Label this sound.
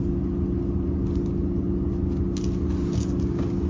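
jewelry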